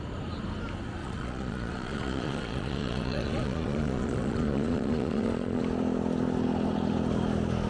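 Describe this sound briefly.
Roadside traffic ambience with people's voices.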